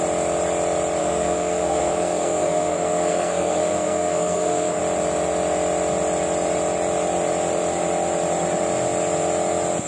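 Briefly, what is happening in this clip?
A machine running steadily with a constant-pitch motor hum and hiss that holds unchanged throughout.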